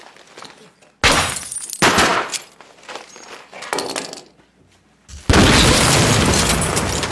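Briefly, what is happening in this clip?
Soft footsteps.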